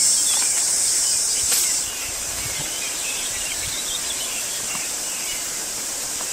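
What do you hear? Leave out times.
Rural outdoor ambience: a high, steady insect drone with scattered bird chirps.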